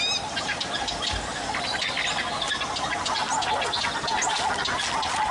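Countryside ambience of many small birds chirping and calling, over a steady faint chorus, starting abruptly out of silence.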